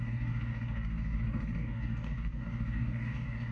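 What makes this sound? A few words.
motorcycle engine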